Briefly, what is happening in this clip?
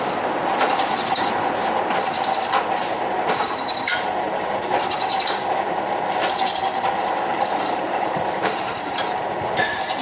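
Bench drill press running steadily while its bit bores holes through a cymbal.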